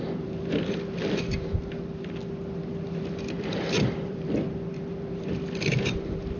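Fillet knife cutting along a heavily scaled fish on a cleaning table: scattered crackly scrapes of the blade through scales and skin, the loudest about three and a half and five and a half seconds in, over a steady low hum.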